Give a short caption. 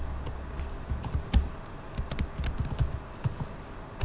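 Computer keyboard being typed on: a quick, irregular run of key clicks as a line of code is entered.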